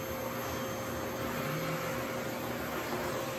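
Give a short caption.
Panasonic paper-bag canister vacuum cleaner running steadily on its standard setting, a continuous hiss with a steady hum, as its nozzle is worked over a hardwood floor and rug.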